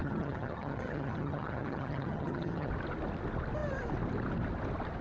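Steady wind noise on the microphone mixed with water lapping against a kayak's hull.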